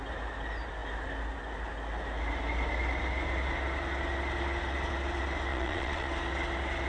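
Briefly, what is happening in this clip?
TEM7 eight-axle diesel shunting locomotive's V12 diesel engine running under load as it hauls a freight train.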